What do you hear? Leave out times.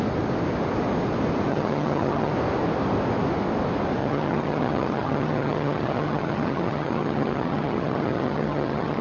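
Ocean surf washing onto a sandy beach: a steady, even rush of waves with no single break standing out.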